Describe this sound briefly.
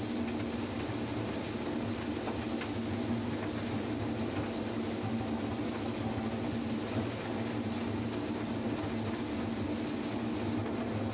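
John Deere 952 combine harvesting corn. Its engine and threshing machinery run at a steady working pace while the corn header feeds in the dry stalks, with a constant loud drone heard from the operator's seat.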